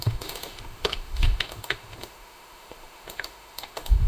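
Irregular clicking and tapping of a computer mouse and keyboard, in short clusters of keystrokes and button clicks, with a louder low thud near the end.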